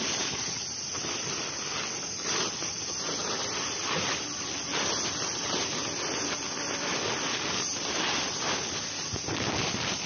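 Thin plastic bag crinkling and rustling in the hands in short, irregular bursts over a steady faint hiss.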